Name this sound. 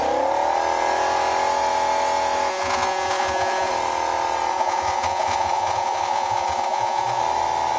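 car engine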